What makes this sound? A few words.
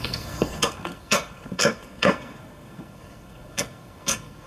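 mallet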